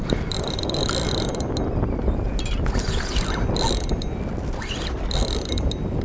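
Large saltwater spinning reel cranked while fighting a hooked kingfish, its gears whirring and clicking, with the drag giving line in short high-pitched spurts as the fish pulls.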